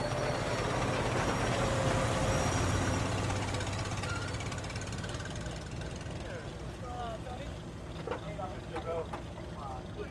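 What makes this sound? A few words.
car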